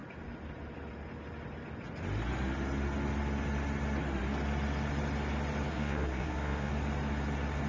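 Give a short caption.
Diesel forklift's Mitsubishi engine idling.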